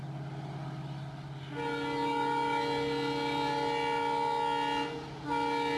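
An EMD diesel locomotive's air horn sounds two long blasts, the first beginning about one and a half seconds in and the second following a brief gap about four and a half seconds in. The engine's low drone runs underneath.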